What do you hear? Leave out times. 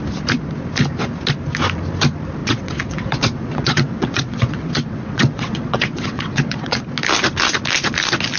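Slime being pressed and kneaded by hand, giving runs of crackling, popping clicks as trapped air pockets burst.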